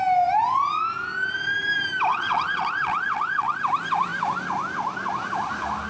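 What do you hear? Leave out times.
Fire engine sirens. A fire truck's siren wails, slowly rising and falling, over the low rumble of its engine.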